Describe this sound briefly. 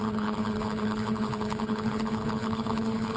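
Motor and propeller of an FPV model aircraft, heard through its onboard GoPro: a steady humming tone whose pitch drifts slightly down and up as the throttle changes, over a constant rush of air noise.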